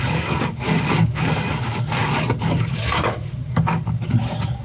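A cloth rag rubbing and wiping in repeated strokes against the plastic drain-filter housing of a front-load washer, cleaning sand off the seal face. The rubbing stops about three seconds in, leaving a few light clicks.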